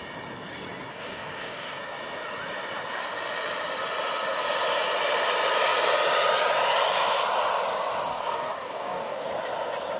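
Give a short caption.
Turbine engine and rotors of a 1/5-scale Bell 412 radio-controlled model helicopter in flight.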